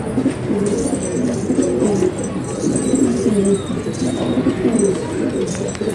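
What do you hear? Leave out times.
Several domestic pigeons cooing continuously, their low, wavering coos overlapping.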